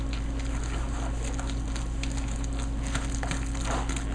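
Soft, faint stirring of thick mashed potatoes in a bowl, with a few light ticks, over a steady low hum.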